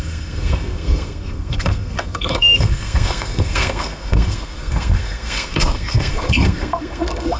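Spinning reel being wound, a whirring that comes in short strokes near the end, with sharp knocks from handling the rod and gear in the small boat; two loud knocks stand out in the second half.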